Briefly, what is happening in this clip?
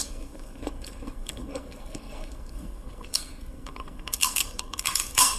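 Close-miked eating of crab legs: soft chewing and mouth sounds with scattered sharp clicks of shell.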